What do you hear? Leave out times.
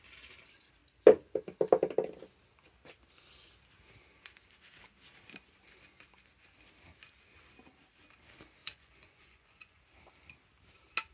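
Fork parts being cleaned with a rag on a workbench.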